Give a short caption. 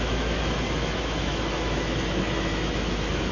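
Inside a moving Scania L113CRB bus: its rear-mounted 11-litre six-cylinder turbo CNG engine runs under the cabin's road noise as a low rumble.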